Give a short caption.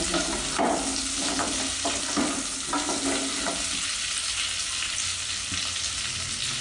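Pork sizzling as it is dry-fried in a stainless steel pot, with long cooking chopsticks knocking and scraping against the pot as it is stirred.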